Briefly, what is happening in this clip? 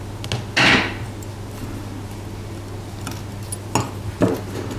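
Small metal tools being handled at the workbench: light clicks and clinks of tweezers and a soldering iron.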